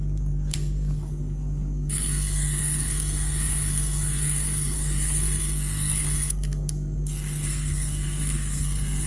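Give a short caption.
Small handheld electric screwdriver with an N20 gear motor: scattered handling clicks.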